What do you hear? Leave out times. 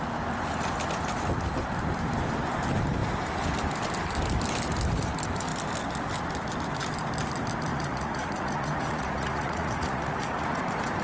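City bus engine running as the bus drives slowly through the interchange, a low steady hum under general road noise.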